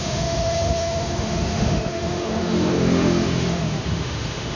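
Sugino MS2000VP CNC milling machine running with a steady high-pitched whine. A low rumble swells about halfway through and fades near the end.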